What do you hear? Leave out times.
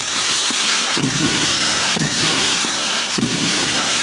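A 1.5-inch, 81-shot consumer firework cake firing in rapid succession.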